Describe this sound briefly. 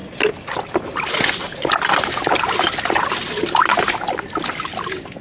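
Glass bottle being scrubbed with steel wool and water: irregular scraping and rubbing.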